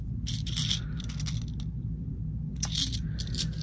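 Small matte fiber optic glass beads clicking and rattling against a white triangular bead tray as fingers push them around. The light ticks come in scattered runs, with a pause of about a second around the middle.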